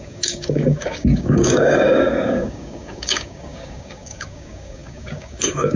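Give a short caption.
Mouth sounds of someone tasting a sip of straight rye whisky.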